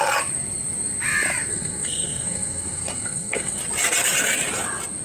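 Steel spoon scraping sticky boondi ladoo mixture across a steel plate and the inside of an aluminium vessel: a few short rasping scrapes with light metal clinks. The longest scrape comes about three and a half seconds in.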